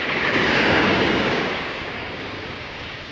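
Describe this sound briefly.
Small waves washing in over sand at the water's edge.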